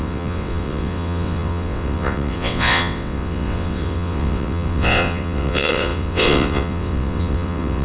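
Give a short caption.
Steel serving spoon and steel dishes clinking during a meal.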